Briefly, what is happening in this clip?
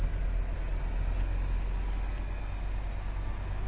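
Scania OmniLink single-deck bus driving, heard from inside the passenger saloon: a steady low drone of diesel engine and road noise.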